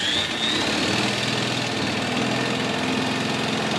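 Cordless drill spinning a single-cylinder Honda UT3 quarter midget engine over on its flywheel at about 2,000 RPM or more for an ignition timing check. The drill's whine rises during the first second, then holds steady over the engine's rapid, even pulsing.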